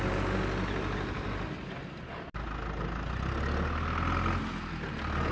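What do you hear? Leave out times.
Dubbed-in engine sound of a heavy vehicle running.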